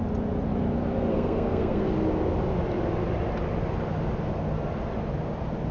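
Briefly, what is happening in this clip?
Steady low rumble of wind buffeting the camera microphone on an open boat, with a faint droning hum under it and a few scattered clicks.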